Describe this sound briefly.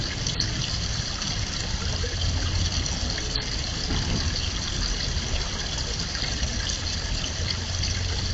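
Small garden-pond waterfall trickling and splashing steadily over rocks.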